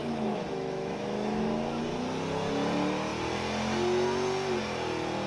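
Ford Mustang GT's V8 engine revving hard during a burnout, its pitch rising and falling as the throttle is worked, with the rear tyres spinning in smoke. About three and a half seconds in, it holds a steady high note briefly.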